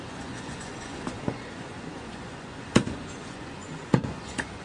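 Heavy butcher's knife chopping goat meat on a wooden log block: a few sharp, separate knocks at irregular intervals, the loudest about two and a half seconds in, over steady background noise.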